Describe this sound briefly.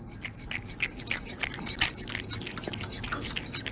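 Kitten licking and smacking at a feeding syringe.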